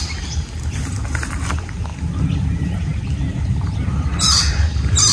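Wild birds calling in the bush: a short call right at the start, then two more about four and a half and five seconds in, over a faint low background noise.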